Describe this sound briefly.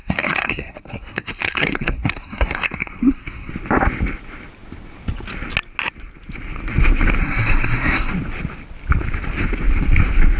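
Handling noise from an action camera strapped to a puppy's harness: repeated clicks, knocks and rattles as the puppy moves.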